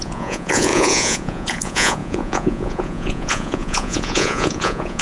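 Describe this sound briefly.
Close-miked chewing of a mouthful of kimchi fried rice, with many small wet mouth clicks and smacks.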